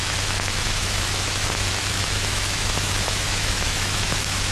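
Old film soundtrack noise: a steady hiss with a low hum and a few faint crackles.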